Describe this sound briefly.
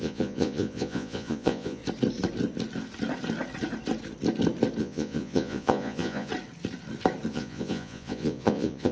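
Wooden pestle (sota) working in a kunda mortar, a quick, steady run of strokes grinding ingredients for sardai.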